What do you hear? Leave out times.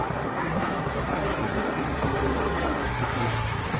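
Motorcycle engines running while riding through a street, with steady road and wind noise throughout.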